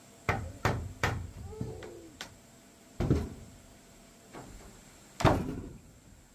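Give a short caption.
Irregular knocks and thuds of wood on wood, about eight in all at uneven spacing.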